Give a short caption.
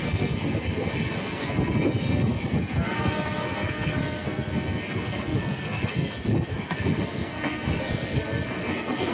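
Express train passing close by at speed: a steady loud rumble of coach wheels on the rails, with a rhythmic clickety-clack as the wheels cross rail joints.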